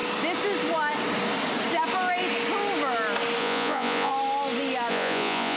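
Hoover Power Scrub Elite carpet cleaner running, a steady motor hum with suction noise. The hum cuts off shortly before the end.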